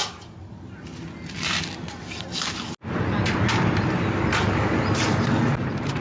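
A hand trowel scraping and scooping wet cement mortar in a metal basin and setting it down on a flat metal sheet: a handful of short scrapes and knocks.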